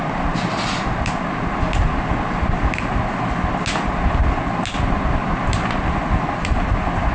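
Short sharp clicks or taps, about one a second, over a steady background noise.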